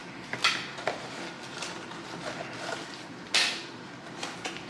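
Individually wrapped mini granola bars tipped out of a cardboard box onto metal serving trays: a few light clatters and wrapper crinkles, with one louder clatter about three and a half seconds in.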